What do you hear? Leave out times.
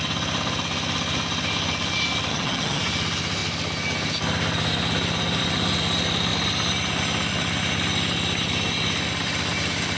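The engine-driven band saw of a small sawmill running steadily, a continuous low mechanical drone with a rapid beat.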